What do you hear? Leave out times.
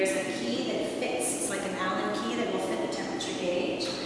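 A woman's voice speaking.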